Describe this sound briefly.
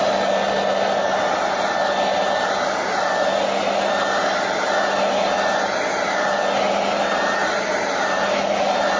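Handheld hair dryer running steadily, blowing hot air onto the back of a laptop's display lid to soften the screen's adhesive.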